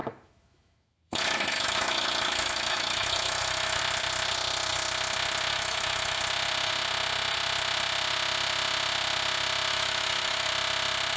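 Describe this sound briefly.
Harbor Freight pneumatic air hammer with a long-throw bit hammering continuously against the steel frame, driving at the factory rivets of the truck's center crossmember.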